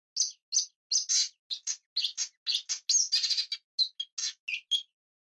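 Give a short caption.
Shrike calling.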